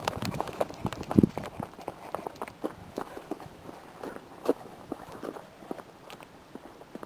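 Irregular footsteps of people walking and moving quickly on the ground, with uneven knocks. A heavier thump comes about a second in.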